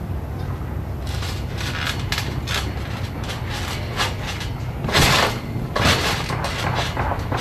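Backyard trampoline creaking and knocking under a bouncing child: a string of short spring and frame clicks, with one louder thud of a landing a little past halfway. A steady low rumble runs underneath.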